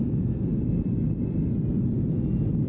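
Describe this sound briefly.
Steady low cabin rumble of a Boeing 737-800 heard from a window seat over the wing: the CFM56 engines running as the airliner rolls along the ground.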